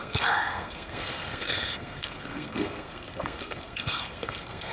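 A bare hand mixing and squeezing cooked rice on a steel plate: soft squishing with scattered light clicks of fingers against the metal, and one sharper click a little before four seconds in.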